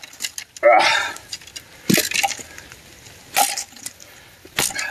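A Cold Steel Jimislash competition chopper, a heavy chopping knife, chopping into a branch of hard post oak resting on a log, four sharp chops one to two seconds apart.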